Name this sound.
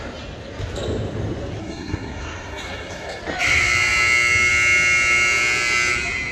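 scoreboard buzzer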